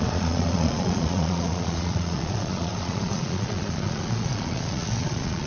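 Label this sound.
ambient noise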